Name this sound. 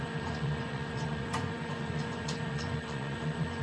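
machine hum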